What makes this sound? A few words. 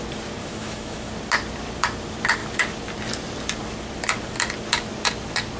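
buckshot pellets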